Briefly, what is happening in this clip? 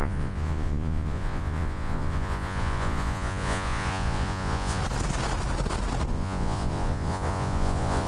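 Wind buffeting an action camera's microphone on a moving bicycle, a steady loud rumble, with highway traffic passing alongside and a few short ticks.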